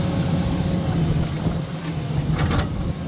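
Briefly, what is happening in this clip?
Log truck engine running steadily while its hydraulic log loader's grapple unloads a load of poles.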